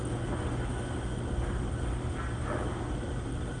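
A steady low hum with a faint hiss: background room noise, with no distinct events.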